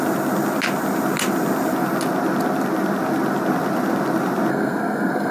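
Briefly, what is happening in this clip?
Steady room hum with a few sharp clicks from handling a snap bracelet being taken apart.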